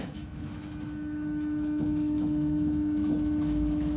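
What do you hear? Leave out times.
HCP 123N tram running on its rails, heard from inside the car: a continuous low rumble of the wheels and running gear with a steady hum from the electric drive.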